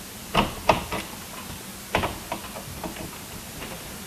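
Irregular sharp clicks and taps of hand tools and wire being worked inside a metal breaker panel, about eight over four seconds, the loudest about half a second and a second in.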